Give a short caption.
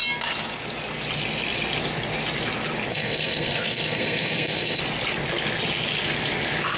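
Tap water running steadily from a flexible metal faucet hose and splashing onto a whole fish and a wooden cutting board as the fish is rinsed. A few sharp knocks cut through it.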